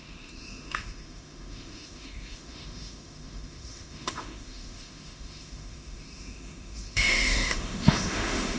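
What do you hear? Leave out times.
Insects trilling in short high phrases, one after another.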